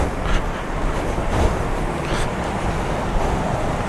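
Steady rushing of water spilling over a mill dam, mixed with wind on the microphone, with a few faint footsteps on steel grated stairs.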